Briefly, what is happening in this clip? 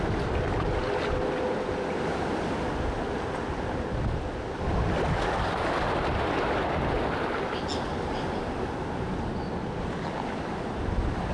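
Water washing in with wind buffeting the microphone.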